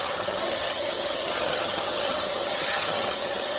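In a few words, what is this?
vacuum cleaner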